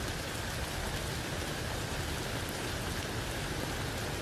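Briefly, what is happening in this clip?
Steady rain falling through tree leaves onto wet ground and a puddle, with occasional single drops ticking sharply.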